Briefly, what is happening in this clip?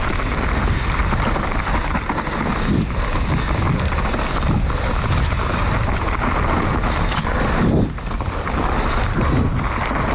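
Wind rushing over the camera microphone and mountain-bike tyres rolling over dirt and dry leaves at speed, a steady loud rush with a few knocks from the bike hitting bumps.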